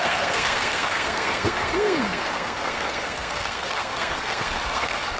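Theatre audience applauding, the clapping growing gradually quieter and then cutting off suddenly near the end. A short voice call rises out of the applause about one and a half seconds in.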